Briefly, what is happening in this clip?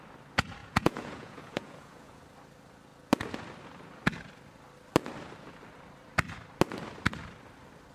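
Aerial fireworks shells bursting in a professional display: a string of about fifteen sharp bangs at uneven spacing, some in quick pairs, each trailing off in echo.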